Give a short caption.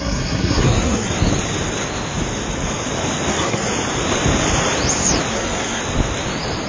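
Whitewater rapids of Boulder Creek rushing loudly around a kayak.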